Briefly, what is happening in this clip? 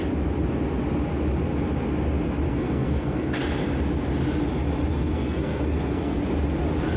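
Steady low machinery hum and rumble, with two short knocks.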